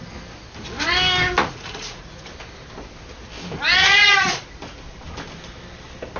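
Bengal cat meowing twice: two drawn-out calls that each rise and fall in pitch, the second louder and longer.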